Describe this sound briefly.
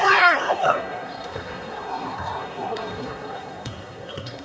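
Live basketball game sound in a gym: the ball bouncing on the hardwood and sneakers squeaking, under shouting from players and crowd.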